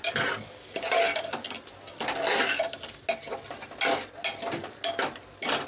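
A steel spoon stirring mutton curry and fried potatoes in a pressure cooker, scraping the pot's sides, with irregular sharp clinks of metal on metal.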